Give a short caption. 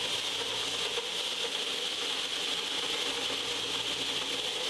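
Large heavy-duty belt sander running steadily with a cast exhaust manifold's flange face pressed against the belt, sanding down the high spots to flatten the warped manifold.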